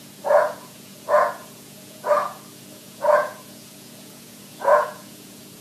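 A foxhound/springer spaniel mix dog barking: six single barks about a second apart, the last one shorter and fainter.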